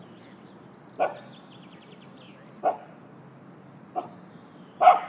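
Dog barking: five single, sharp barks, spaced more than a second apart at first and coming faster near the end.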